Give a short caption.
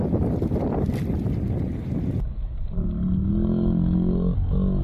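Wind buffeting the microphone on a small outrigger boat running over choppy sea, a dense low rumble.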